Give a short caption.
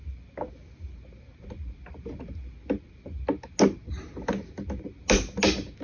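Scattered clicks, taps and rattles of hands handling the power cord and metal handle tube of a Sanitaire SL635B vacuum cleaner during assembly.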